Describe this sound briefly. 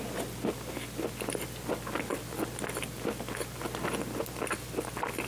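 Close-up chewing of a soft bread bun: many small, irregular wet mouth clicks and smacks, picked up close on a clip-on microphone, over a faint steady low hum.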